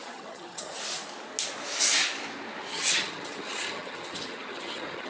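A broom sweeping wet ground: a string of short, irregular swishes, roughly one every half second to a second, over a faint steady hiss.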